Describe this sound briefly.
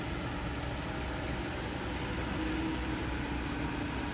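John Deere 75 P-Tier mid-size excavator's diesel engine running steadily, with a constant low hum and a tone that shifts slightly in pitch a few times.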